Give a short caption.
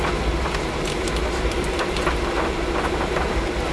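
Cabin noise of a Boeing 737-800 taxiing: a steady engine hum over a low rumble, with a stream of irregular light knocks and rattles as it rolls along the taxiway.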